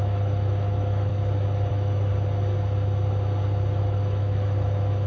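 A steady low electrical hum with a few faint, steady higher tones above it. It does not change at all, and there is no sound from the pastry being wrapped.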